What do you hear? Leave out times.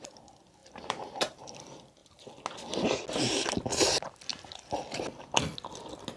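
Close-miked eating sounds of biting into and chewing braised pork belly (pork humba).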